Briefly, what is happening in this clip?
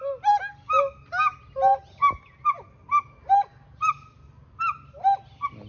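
Gibbon singing.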